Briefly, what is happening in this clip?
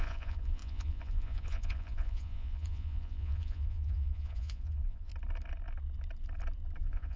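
Mercedes-Benz GLS front tyre rolling over ice and packed snow, with a heavy low rumble of wind and road noise on a body-mounted camera and dense crackling and crunching from the snow and ice under the tread.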